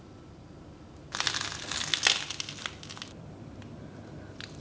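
Crisp toasted bread crunching for about two seconds, starting just over a second in, followed by a few faint crackles near the end.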